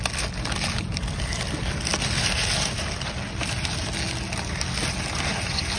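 Lettuce leaves rustling and snapping as they are picked by hand, loudest about one and a half to three seconds in, over a steady low rumble.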